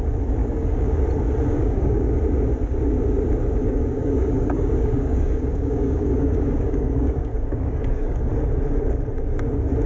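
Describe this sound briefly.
Deep, steady rush of wind over the microphone of a camera riding along on a road bike at race speed.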